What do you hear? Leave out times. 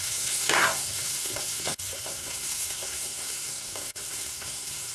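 Sliced bitter melon and minced garlic sizzling in hot sesame oil in a skillet, stirred with a wooden spatula that knocks against the pan a few times.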